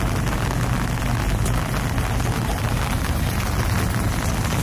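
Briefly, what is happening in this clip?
Steady rain falling on city street surfaces, an even hiss scattered with sharp drop ticks.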